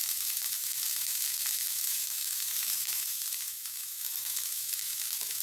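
Sweet corn kernels sizzling in ghee in a hot nonstick pan: a steady hiss with many small scattered crackles.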